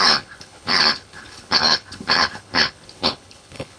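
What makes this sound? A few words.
squeaky toy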